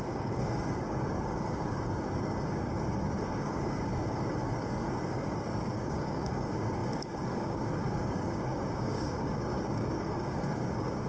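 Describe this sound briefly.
Steady road noise inside a moving car's cabin: tyres on asphalt and the engine running at cruising speed.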